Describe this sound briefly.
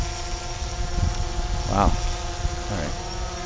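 DJI Phantom 3 Standard quadcopter hovering overhead, its propellers giving a steady buzzing hum of several even tones.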